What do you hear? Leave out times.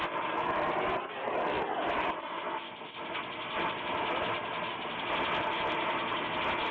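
Brazing torch flame burning with a loud, steady rushing noise as it heats the copper pipe joints of a replacement reversing valve.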